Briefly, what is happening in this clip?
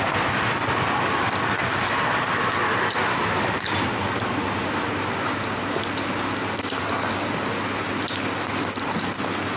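Close-up eating sounds from a hand-eaten rice meal: soft chewing and mouth noises, with scattered small clicks and wet squishes of fingers mixing rice and curry.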